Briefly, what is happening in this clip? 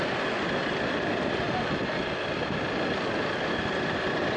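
Steady rush of wind and road noise from a moving KTM RC 390 motorcycle, picked up by a camera mounted on the bike, with the engine running underneath.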